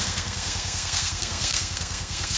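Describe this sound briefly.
Engine of the vehicle towing a bale unroller idling steadily, with a fast, even low throb. Short crackles of hay being trampled and pulled sound over it.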